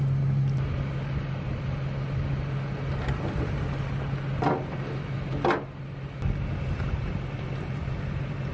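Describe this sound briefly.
A vehicle engine running steadily.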